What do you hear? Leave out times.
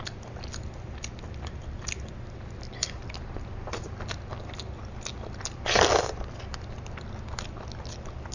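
Close-miked eating of chicken curry and rice by hand: chewing and biting with many small wet mouth clicks, and hands pulling chicken pieces apart.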